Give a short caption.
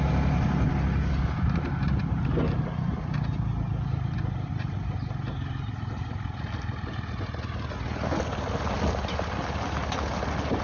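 Ford 4630 tractor's three-cylinder diesel running steadily while towing hay wagons, with a few sharp knocks from the wagons.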